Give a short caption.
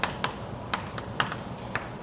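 Chalk writing on a chalkboard.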